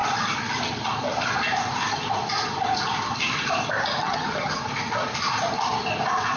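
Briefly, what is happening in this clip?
Newborn Ragdoll kittens, eyes not yet open, suckling and nuzzling: a steady run of soft, irregular wet smacking and clicking sounds.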